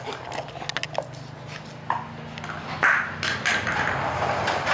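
Irregular sharp clicks and cracks of a Labrador gnawing a dry coconut shell. Under them a motor vehicle's engine drones, growing louder near the end.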